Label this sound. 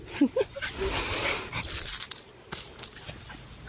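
puppy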